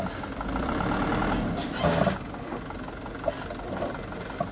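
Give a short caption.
Mitsubishi Fuso dump truck's diesel engine running as the truck creeps forward with its tipper body raised, unloading gravel. The engine note swells in several short, louder bursts.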